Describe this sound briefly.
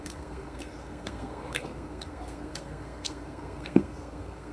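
Close-miked eating of cream cake: chewing with a string of small sharp mouth clicks, and a metal spoon working into the cake.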